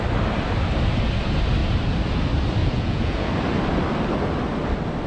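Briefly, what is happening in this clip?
Sea surf breaking and washing over a stony, pebble-and-boulder shore in a steady rush, with wind buffeting the microphone.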